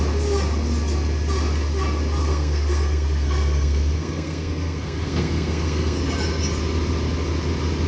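Diesel train engine running in the rail yard, a steady low drone that drops in level suddenly about four seconds in.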